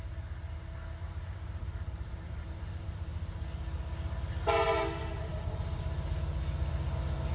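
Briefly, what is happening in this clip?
Loaded CSX coal train approaching with an SD70AC diesel locomotive in the lead: a low engine and rail rumble growing steadily louder.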